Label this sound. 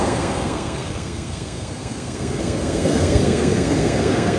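sea waves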